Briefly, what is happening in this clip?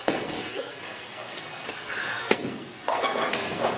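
Bowling alley din.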